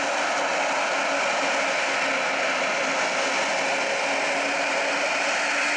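Airbus A380's jet engines running at low power as the airliner taxis: a steady rushing whine with several held tones in it.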